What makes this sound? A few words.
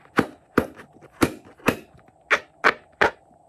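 balloon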